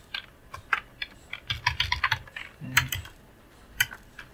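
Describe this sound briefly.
Computer keyboard typing, with quick bursts of keystrokes separated by short pauses; a few keys are backspaced.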